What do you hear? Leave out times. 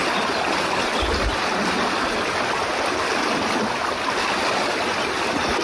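Small woodland creek flowing: a steady rush of water.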